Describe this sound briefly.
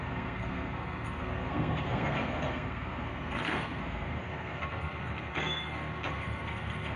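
Heavy equipment diesel engine idling steadily.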